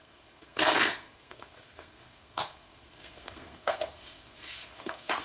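Small plastic Play-Doh cans clattering against each other and the wooden floor: one loud clatter of several quick knocks about half a second in, then a sharp click and a few lighter knocks as the cans are moved about.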